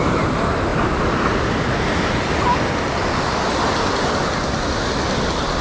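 Steady roar of road traffic mixed with surf and wind buffeting the microphone.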